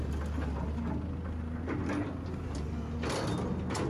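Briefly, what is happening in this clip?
Caterpillar hydraulic excavator loading a dump truck.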